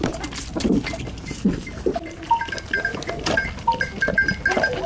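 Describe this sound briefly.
Barnyard animals.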